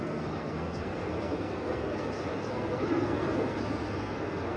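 Steady road and engine noise inside a moving car's cabin, holding an even level as the car drives at a constant speed.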